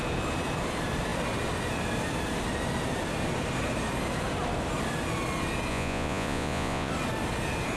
Soundscapes > Indoors
Field recording in the garage of a catamaran ferry as it approaches a port. Engine noise and people can be heard.